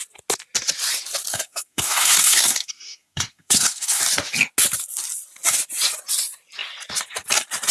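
Cardboard shipping box being opened by hand: its flaps and a cardboard insert rustle and scrape in a string of short, irregular bursts, with a longer, louder burst about two seconds in.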